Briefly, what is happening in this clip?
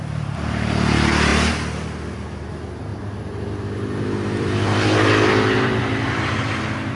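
Two road vehicles passing one after the other, each rising and fading with tyre noise and engine hum.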